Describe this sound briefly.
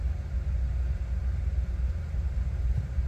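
Vehicle engine idling: a steady low rumble with a faint constant hum above it.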